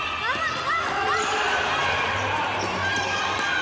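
Sneakers squeaking on a polished indoor futsal court as players run and turn: a cluster of short squeaks in the first second or so and more near the end, over spectators' voices.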